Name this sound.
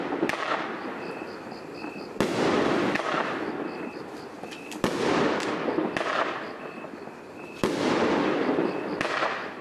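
fireworks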